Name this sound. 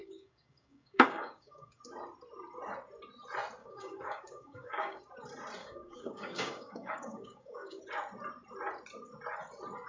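stirring food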